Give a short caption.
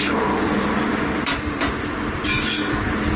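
Stainless-steel parts of a Lixada wood-burning camp stove clinking together as they are handled: a few light metal clinks.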